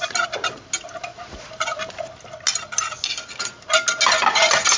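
Wire whisk clicking and scraping irregularly against a stainless steel saucepan as cold butter is whisked into a bonito reduction to emulsify it. The clicks come thicker about four seconds in.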